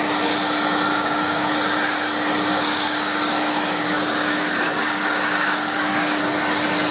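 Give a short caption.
Vacuum cleaner running steadily with a constant hum, its plastic nozzle sucking dust from inside a desktop computer case.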